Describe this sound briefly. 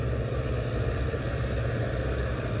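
New Holland tractor's diesel engine running under heavy load as it hauls two trolleys of sugarcane past.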